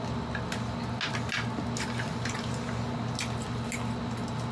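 People eating fried chicken with chopsticks: scattered small clicks and crunches, with two sharper clicks about one and a half seconds in, over a steady low hum.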